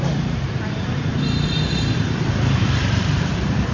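Street traffic: a steady low rumble of motorbike and car engines going past, with a voice trailing off at the very start.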